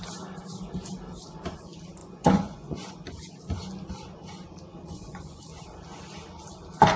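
Hands working seasoning into raw chicken thighs on a cutting board: soft wet handling noise with a few light ticks, and two sharp knocks of the meat or hands against the board, about two seconds in and near the end.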